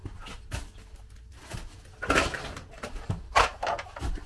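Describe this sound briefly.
Black plastic bin bags rustling and hard plastic children's toys knocking as they are lifted out and set down, in several separate bursts with short pauses between.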